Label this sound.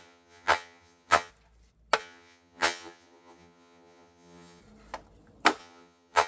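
chopping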